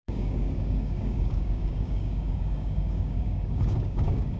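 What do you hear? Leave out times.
Traffic and road noise from a vehicle moving on a highway.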